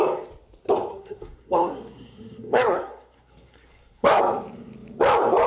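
Young Australian Shepherd puppy barking, about six sharp barks at uneven intervals, the last two longer and louder. It is fearful, suspicious barking at something new.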